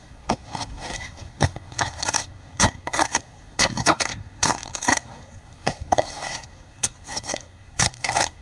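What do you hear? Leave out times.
Steel hand shovel digging into stony, snow-covered soil.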